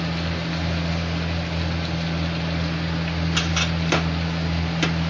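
Steady hum and fan noise from an induction cooktop running under a steel kadhai of curry, with a few sharp clicks in the second half.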